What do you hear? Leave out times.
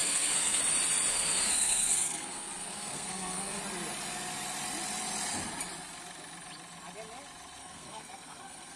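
Crash-damaged Mahindra Bolero's engine starting and running with its front end stripped open.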